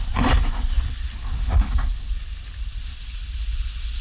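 Wind buffeting an action camera's microphone while riding down a snowy ski slope: a steady low rumble with hiss, and two brief louder noises about half a second and nearly two seconds in.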